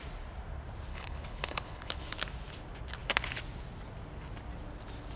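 Unboxing handling sounds: a handful of short crackles and taps from the protective paper sheet being pulled back and the laptop shifted in its box, loudest about three seconds in.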